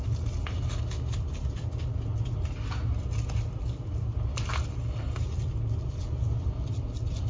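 Seasoning powder shaken from a small paper packet onto raw beef steaks: faint pattering and packet rustles with a few light ticks, over a steady low hum.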